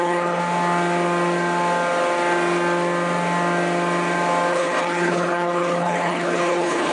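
Walking-type static hydraulic pile pressing machine running, a steady even-pitched hydraulic drive hum while it presses a square pile into the ground, with no hammer blows.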